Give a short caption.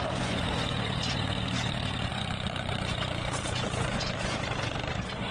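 Engine running with a steady low rumble, as of a tractor engine, dipping in level briefly a few times.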